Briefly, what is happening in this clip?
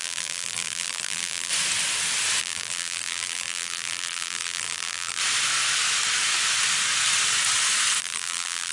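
N-gauge model trains, Kintetsu 8600 series and JR 201 series models, running on the layout's track: a steady high rushing of wheels on rails with a faint motor hum.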